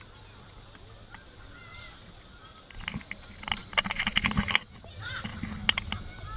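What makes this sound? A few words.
roller coaster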